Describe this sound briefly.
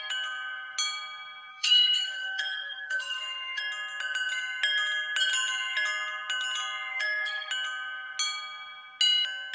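Chimes ringing: many overlapping high, bell-like tones that ring on and fade.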